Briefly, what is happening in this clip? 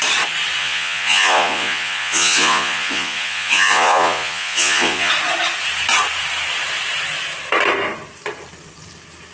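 Pork intestine sizzling as it fries in hot oil in a wok.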